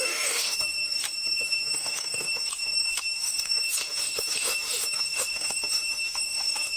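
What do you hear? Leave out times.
Steady high-pitched drone of forest insects, holding several constant pitches, with scattered small clicks and wet chewing and tearing of grilled pork ribs being eaten.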